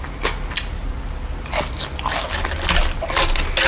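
Chewing cheese-covered tortilla chips: scattered crisp crunches, sparse at first and more frequent in the second half.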